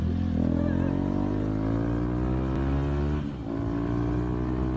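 Motorcycle engine accelerating hard, its pitch rising steadily, with a brief drop about three and a half seconds in, after which it runs on at a steady high pitch.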